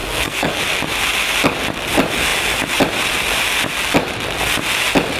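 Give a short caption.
Lesli Chain Smoker consumer firework battery firing: shots launch one after another, with red stars and crackling stars bursting.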